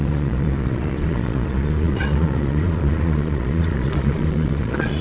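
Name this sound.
background noise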